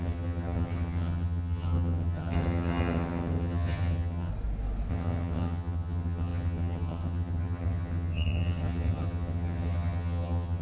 In the fishing port, The weather is very hot
6 September 2014, 15:20